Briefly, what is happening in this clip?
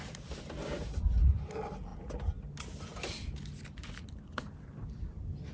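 Camp cookware and utensils clinking and clattering as they are handled, in scattered sharp knocks, over a steady low rumble of wind on the microphone.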